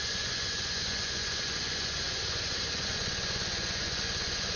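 Cordless drill motor running at a steady speed with a high whine, spinning a self-tapping screw against the trailer's sidewall. The screw only marks the surface and does not draw in, because not enough pressure can be put on it from the ladder.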